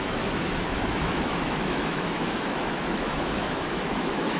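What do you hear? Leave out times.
Rushing whitewater of a fast, shallow trout stream pouring over rocks, a steady loud roar with a couple of soft knocks.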